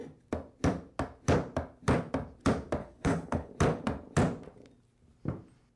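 Rubber mallet tapping the end of a Porter Cable 690 router's armature, driving its shaft into the new lower bearing in the aluminium motor housing: a quick run of even taps, about three a second, then a pause and one last tap near the end.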